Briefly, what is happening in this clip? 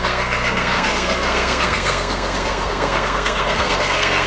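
Rotary snowplow train blasting through deep snow.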